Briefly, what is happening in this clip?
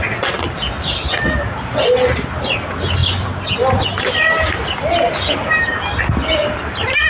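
Cat meowing.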